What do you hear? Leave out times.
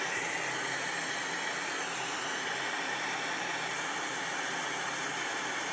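Steady rushing noise, spread evenly from low to high pitch, played back through an iPhone 14 Pro Max's speakers; it starts and stops abruptly.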